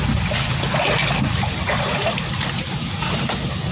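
Steady rush of water flowing in a shallow stone-lined stream, with a few sharp knocks and clicks as a plastic bucket is lifted by its handle and carried out of the water.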